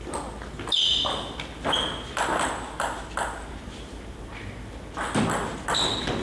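Table tennis ball ticking on the table and bats. A sharp ringing tick comes about half a second in, then a few taps about half a second apart, and near the end the quicker ticks of a serve and the first strokes of a rally.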